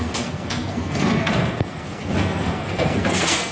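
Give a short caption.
Spinning mouse roller coaster car running along its steel track: a steady rolling rumble of wheels on rail, with a few sharp clacks.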